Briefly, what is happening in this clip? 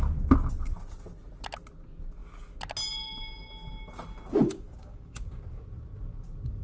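A dull thump.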